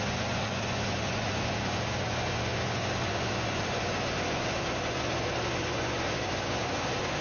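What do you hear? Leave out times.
Ingersoll-Rand DM45 crawler blast hole drill running: its Cummins N14 diesel and air compressor give a steady low hum under a dense hiss of air as compressed air blows dust out around the drill hole.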